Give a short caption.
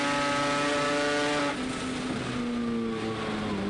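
Rotary engine of a Mazda RX-7 drag car, heard from inside the car during a quarter-mile pass.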